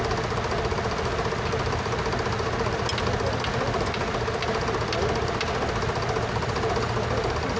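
Massey Ferguson 135 tractor's engine running steadily under load as it pulls a plough. About three seconds in there is a string of six sharp clicks, roughly half a second apart.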